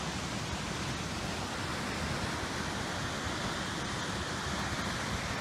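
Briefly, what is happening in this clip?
Waterfall's falling water making a steady, even rushing noise.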